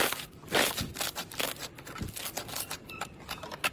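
Fluffy foam slime squeezed and poked by hand, its trapped air bubbles popping and crackling in a quick run of sharp pops, the loudest in the first second.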